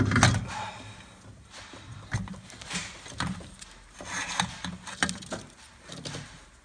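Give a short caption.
Clunks, clicks and light metallic rattles of a brake master cylinder being moved by hand away from its vacuum brake booster, brake lines still attached.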